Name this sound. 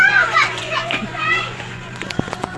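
children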